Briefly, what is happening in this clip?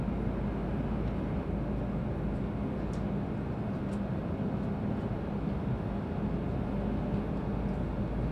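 Steady cabin noise inside an E7-series Hokuriku Shinkansen pulling out of the station and picking up speed.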